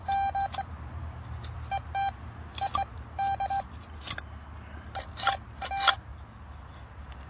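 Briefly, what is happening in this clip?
Metal detector giving short, repeated beeps in small groups as its coil is passed over a dug hole: the buried target is still in the ground.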